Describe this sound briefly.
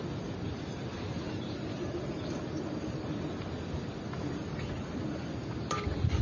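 Insects buzzing steadily in the background with a few small clicks.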